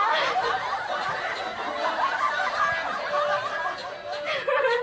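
A woman laughing, loudest in the first moment and then quieter, lighter laughter.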